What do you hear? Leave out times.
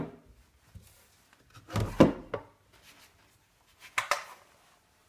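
Hollow plastic parts of a Little Tikes Giraffe Scooter ride-on toy being handled and fitted together.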